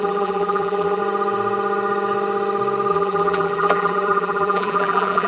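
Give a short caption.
Homemade cymbal lathe running, spinning a crash cymbal while a cloth polishes it.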